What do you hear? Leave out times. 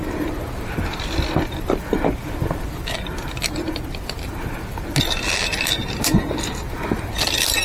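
Via ferrata climbing gear clinking and clicking, metal on the steel safety cable, among scuffs of hands on limestone.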